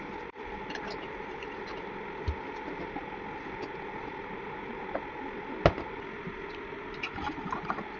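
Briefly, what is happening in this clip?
Glass bottles handled on a wooden table, with two sharp knocks.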